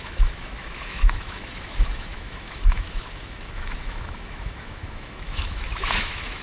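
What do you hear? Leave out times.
Water sloshing and wind rumble picked up by a wading angler's action camera.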